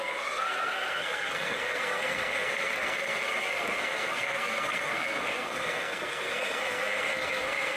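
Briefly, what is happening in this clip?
Traxxas Summit RC truck's electric motor and geartrain whining.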